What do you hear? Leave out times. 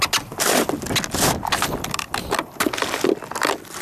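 Irregular close rustling and crackling, a dense run of sharp knocks and scrapes near the microphone.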